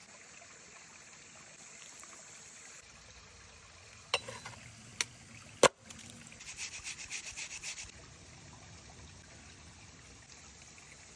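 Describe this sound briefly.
A few sharp wooden knocks as things are set down on a thick tree-slice board.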